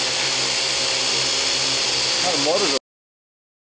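AR.Drone 2.0 quadcopter hovering close by: a steady whir and whine from its four motors and propellers, with a brief voice near the end. The sound cuts off abruptly about three seconds in.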